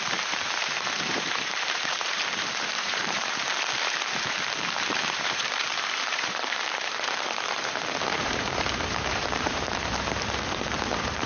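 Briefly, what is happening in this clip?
Heavy rain falling steadily on a wet road, an even hiss.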